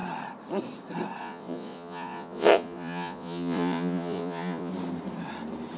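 A Belgian Malinois puppy vocalising while it tugs on a bite roll: a few short yips, then one sharp bark about two and a half seconds in, the loudest sound, followed by a longer, lower drawn-out sound.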